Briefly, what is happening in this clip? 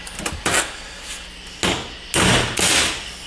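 About half a dozen irregular metal knocks and clunks from hand tools and parts being worked on a 4L60 transmission case at the 1-2 accumulator.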